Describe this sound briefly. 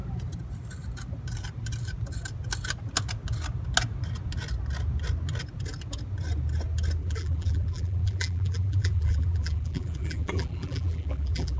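Blade scraping old gasket residue off the metal mating surface for an engine's thermostat housing.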